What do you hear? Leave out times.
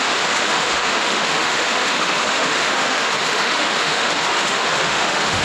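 River water running fast over and around the rocks along the bank: a steady, even rush of flowing water.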